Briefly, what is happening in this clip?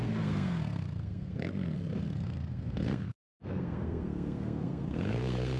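Racing quad (ATV) engines running and revving, several engines overlapping with pitches rising and falling.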